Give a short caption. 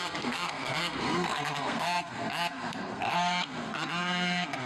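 Engines of small youth motocross bikes racing, revving up and down with the throttle and gear changes, several bikes overlapping.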